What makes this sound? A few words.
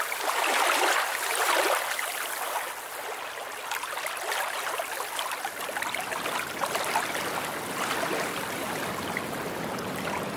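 water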